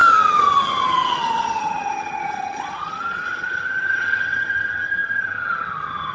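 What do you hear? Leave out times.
Emergency vehicle sirens responding.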